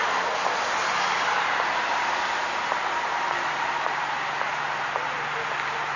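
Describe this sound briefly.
Outdoor city street ambience: a steady wash of passing traffic with faint voices of people nearby.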